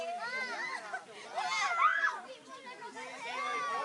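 Children's high-pitched, excited voices: squeals and chatter that come and go.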